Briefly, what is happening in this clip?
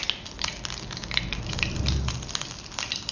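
Hot oven-baked bulgur and chicken pilaf sizzling and crackling.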